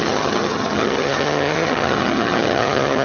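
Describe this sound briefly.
Two Camaro drag cars, a supercharged first-generation and a fourth-generation, accelerating hard side by side down the strip.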